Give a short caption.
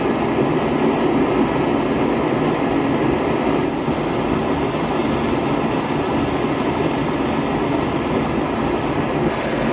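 Gas torch flame hissing steadily as it heats the steel scabbard for brazing.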